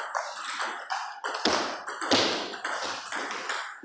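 Table tennis rallies: celluloid-type plastic balls clicking off rubber paddles and bouncing on the tables in quick, irregular succession, with play going on at two tables at once.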